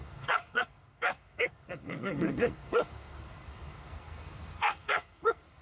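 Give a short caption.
Siberian husky barking at a hedgehog: short, sharp barks in quick runs of several, with pauses between the runs.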